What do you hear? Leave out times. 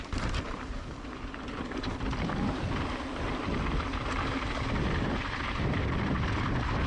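Ride noise of a mountain bike descending a bumpy dirt trail: wind rushing over the camera microphone, tyres on loose dirt, and the bike knocking and rattling over bumps throughout.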